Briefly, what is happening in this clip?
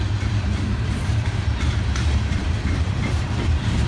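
Loaded ballast hopper cars of a freight train rolling past.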